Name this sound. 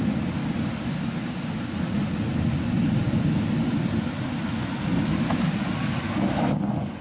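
thunderstorm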